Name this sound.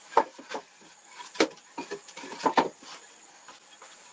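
wooden logs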